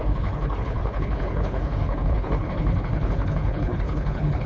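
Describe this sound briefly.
Small diesel shunting locomotive's engine idling steadily.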